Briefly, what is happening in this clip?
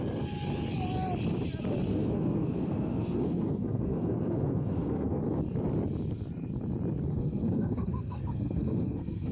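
Heavy wind rumble on the microphone.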